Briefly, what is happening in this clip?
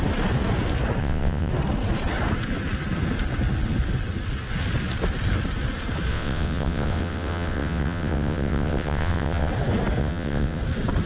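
Wind rushing and buffeting on the microphone with road rumble while riding a Begode MSX electric unicycle.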